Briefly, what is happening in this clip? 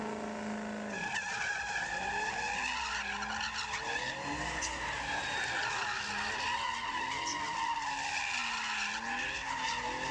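Tires squealing continuously as a vehicle spins donuts on pavement, over a revving engine.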